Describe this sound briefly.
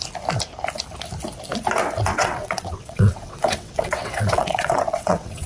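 Labrador retriever eating chopped vegetable puree from a stainless steel bowl: continuous wet chewing and lapping with rapid, irregular clicks and smacks.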